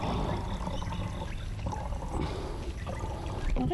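Water poured from a large plastic jug into a small plastic bottle: a faint, steady trickle.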